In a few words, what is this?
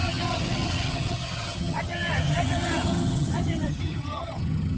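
car engine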